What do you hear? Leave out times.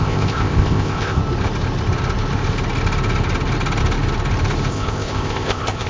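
Freightliner M2 106 truck's diesel engine running under way, heard from inside the cab along with road and cab noise.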